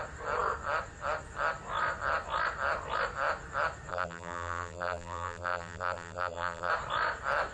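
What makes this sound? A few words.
frog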